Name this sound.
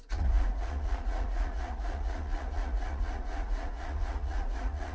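starter motor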